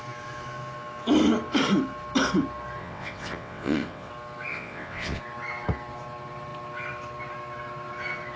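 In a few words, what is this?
throat clearing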